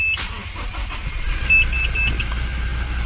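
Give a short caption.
A 2018 Toyota Fortuner's 2.4-litre four-cylinder turbodiesel being started: a steady beep.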